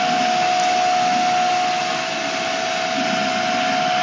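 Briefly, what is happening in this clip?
A steady mechanical hum with one constant tone, over an even wash of outdoor noise, with a few faint clicks scattered through.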